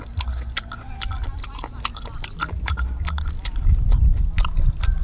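Cooked snail shells clicking against one another and the metal pan as fingers pick through them, with some chewing. A low rumble swells about three and a half seconds in.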